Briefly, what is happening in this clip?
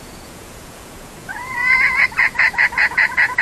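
Red junglefowl hen cackling.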